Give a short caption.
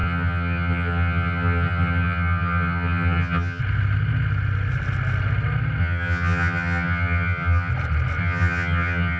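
Yamaha YXZ1000R side-by-side's three-cylinder engine running under way on a dirt trail, heard from inside the cab.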